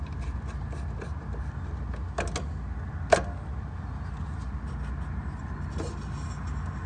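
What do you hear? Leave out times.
Scattered small clicks, taps and scrapes of a screwdriver and hands working the terminal screws and wiring of a pool pump timer, with a few sharper metallic clicks standing out, over a steady low background hum.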